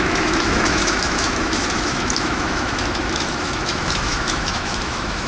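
Rumble of a passing vehicle, fading slowly away, with scattered faint high ticks over it.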